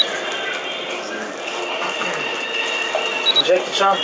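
Metal tongs clinking lightly against a disposable instant grill's wire rack, a brief pair of clinks near the start and another near the end, over quiet voices.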